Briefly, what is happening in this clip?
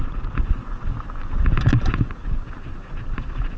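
Fuji Beartooth 27.5+ mountain bike descending a dirt trail at speed: a steady rush of tyre and wind noise, broken by sharp clunks and rattles as the bike hits bumps.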